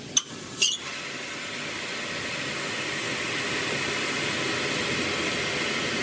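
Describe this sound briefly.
Metal lathe running, its tool cutting inside the centre bore of a truck axle shaft flange held in a four-jaw chuck: a steady machine drone with a whine of gears.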